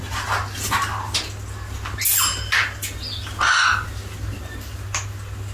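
White-bellied caique giving short, harsh squawks and chirps, the two loudest about two and three and a half seconds in, with a few small clicks between them.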